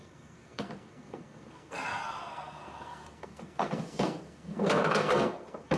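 Hand tools and metal parts knocking and clanking while someone works in a truck's engine bay. Scattered sharp knocks, a longer grating sound about two seconds in, and the loudest stretch of rattling clatter about five seconds in.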